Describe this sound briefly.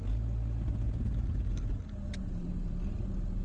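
Tractor's diesel engine running inside the cab, rising and easing with load as the front loader works through snow, with a few short knocks and clatters.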